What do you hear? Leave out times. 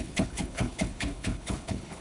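A soft mop brush tapping acrylic paint onto a canvas panel.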